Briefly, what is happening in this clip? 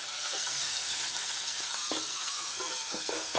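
Fish pieces sizzling in hot oil in a wok, with a steady hiss throughout. A wooden spatula scrapes and knocks against the plate and pan.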